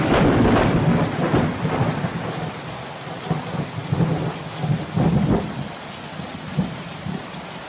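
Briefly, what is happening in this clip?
Thunderstorm: steady rain with two loud thunderclaps.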